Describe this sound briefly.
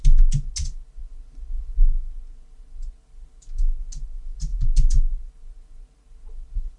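Computer keyboard keystrokes and mouse clicks in scattered short groups, several quick clicks at a time, many with a dull low thump.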